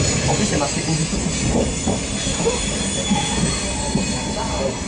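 Running noise of a Z 5600 double-deck electric train heard from on board: a steady rumble of wheels on rail with brief scattered wheel squeals and clicks.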